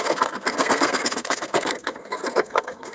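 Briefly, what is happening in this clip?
A metal blade scraping crusted mortar and rust off the steel blade of an old masonry trowel in quick, rasping strokes with sharp scratchy clicks.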